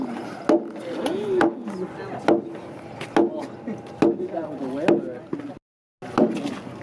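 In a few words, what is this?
wooden mallet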